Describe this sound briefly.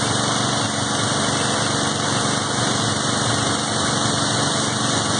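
Karcher HDS 801B petrol-engined hot-water pressure washer running steadily in hot mode, its engine and pump humming under the constant hiss of the spray jet.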